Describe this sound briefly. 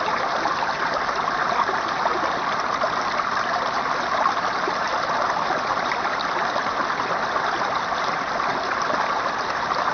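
Small creek running steadily, its water spilling down a short rock chute into a shallow pool.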